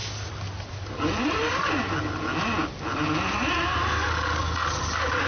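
Axial UMG10 RC rock crawler's electric motor and drivetrain whining faintly, the pitch rising and falling several times as the throttle is worked, with a short break about two and a half seconds in.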